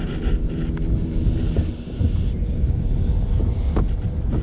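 Wind buffeting the microphone on a bass boat over a steady low mechanical hum, with a couple of sharp knocks, about a second in and near the end.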